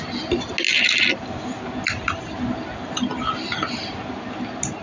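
Plastic juice bottle being handled and its screw cap twisted: a short scraping rush about a second in, then a few light clicks as the bottle is raised to drink.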